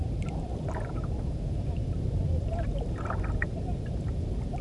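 Water lapping and gurgling against a small boat's hull over a steady low rumble, with a few faint clicks.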